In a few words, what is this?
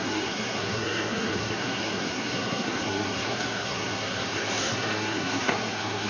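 hand tools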